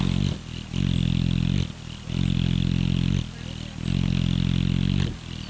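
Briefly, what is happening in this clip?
Hummingbird wings humming close by as it hovers at a nectar feeder.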